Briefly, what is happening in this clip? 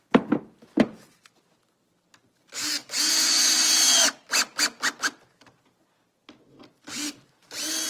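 Cordless drill running in several separate runs, boring angled holes and driving bronze screws through a 3/8-inch marine plywood boat bottom into the chine; some runs are steady, one stutters on and off. Between the runs come scattered clicks and a few sharp knocks of tools and screws being handled.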